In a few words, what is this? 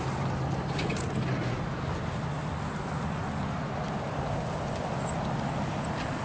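road traffic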